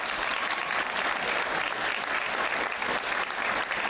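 Large audience of schoolchildren and adults applauding, a dense, steady clapping.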